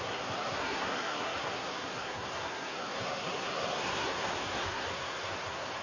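Small waves breaking and washing up onto a sandy shore: a steady wash of surf.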